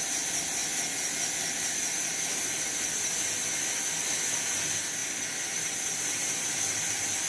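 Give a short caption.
Horizontal band sawmill running steadily, its blade sawing through a mahogany log with a high-pitched whine over the machine's running noise.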